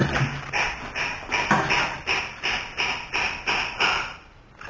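Rhythmic hand-rubbing strokes on a motorcycle number plate, about three a second, dying away near the end.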